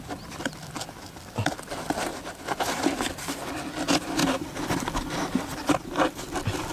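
Hands working a cardboard carton trap set in sand, adjusting its flap, string and a bamboo trigger stick: light rustles and scrapes of cardboard and string, with a few sharp taps, the sharpest about one and a half seconds in.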